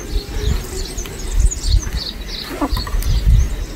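Soft low thumps and handling noise as a board picture book is opened and laid flat, with birds chirping faintly in the background.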